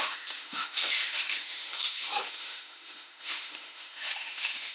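Cardboard box flaps being folded open and crumpled brown kraft-paper packing rustling and crinkling under the hands, in irregular scratchy rustles with a few sharp clicks.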